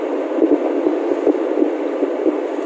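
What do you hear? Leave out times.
Steady road and engine noise inside a moving car's cabin.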